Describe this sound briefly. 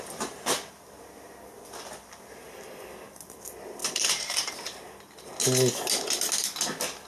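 Light, scattered clicks and knocks of small metal parts being handled and set down on a milling machine's vice and table.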